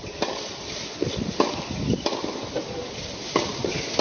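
A tennis ball knocking: five sharp hits at uneven gaps of about a second.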